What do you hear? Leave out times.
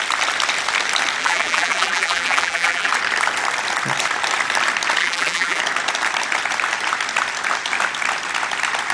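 An audience applauding.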